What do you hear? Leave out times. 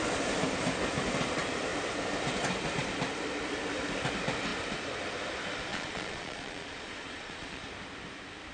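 Steam tank locomotive and its passenger coaches running past on the line.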